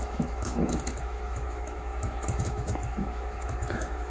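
Typing on the Book 8088 v2 laptop's built-in keyboard: faint, irregular key clicks as a short line of code is keyed in, including fixing a typo.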